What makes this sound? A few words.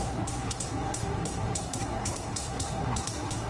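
train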